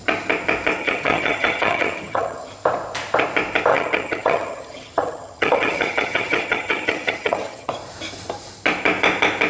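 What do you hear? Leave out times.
Chef's knife chopping garlic cloves on a wooden cutting board.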